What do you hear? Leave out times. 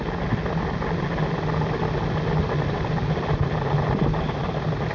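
Muffled underwater noise picked up by a submerged camera.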